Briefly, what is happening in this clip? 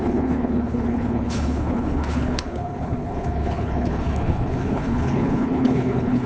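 Nova Bus LFS driveline, a Cummins Westport ISL-G natural-gas engine with an Allison B400R automatic transmission, running under way as heard from inside the passenger cabin. The engine note rises and steps in pitch as the bus accelerates, with short clicks and rattles from the cabin.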